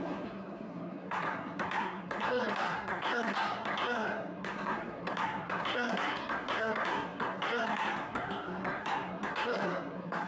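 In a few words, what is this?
table tennis ball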